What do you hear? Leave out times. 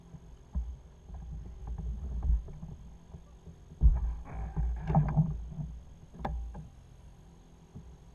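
Water slapping against a plastic fishing kayak, with irregular knocks and thumps on the hull as the paddler shifts and handles gear.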